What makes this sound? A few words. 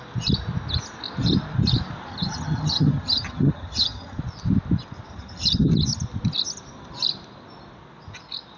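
bird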